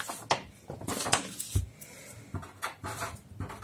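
Sheets of paper rustling and sliding on a table as a page is changed, then a pen scratching on paper in short strokes near the end.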